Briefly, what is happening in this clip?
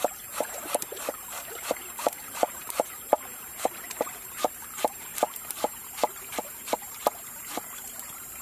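A cleaver slicing green tomatoes on a thick wooden chopping board.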